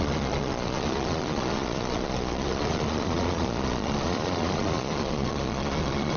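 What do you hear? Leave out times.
Steady, unbroken rush of a mountain stream and its waterfalls.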